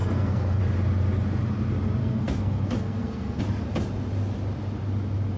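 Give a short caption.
InterCity 125 HST with Class 43 diesel power cars running past and away.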